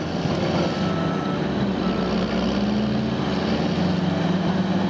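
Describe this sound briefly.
Heavy diesel engine of a Caterpillar D6R crawler bulldozer stuck in mud, revving up and down as it works to climb out. A reverse back-up alarm beeps in a few short spells.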